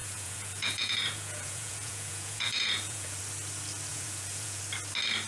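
Three short bursts of clatter and sizzle, about two seconds apart, as breadcrumb-coated chicken balls go one at a time into hot frying oil in a pan, over a steady low hum.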